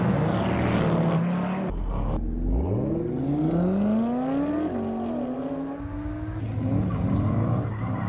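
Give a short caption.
Supercharged V8 of a 1600 hp Dodge Challenger running on a chassis dyno.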